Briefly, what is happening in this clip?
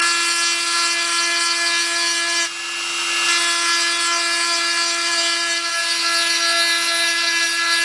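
Handheld rotary tool with a small ball burr whining at a steady pitch as it grinds at a pocket knife's metal handle, with a few brief dips.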